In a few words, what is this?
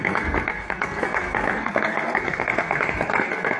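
table tennis ball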